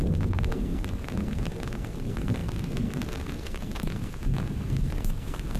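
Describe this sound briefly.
Steady rain.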